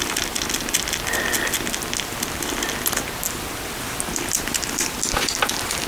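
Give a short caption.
Siamese kittens suckling on a plush toy squirrel.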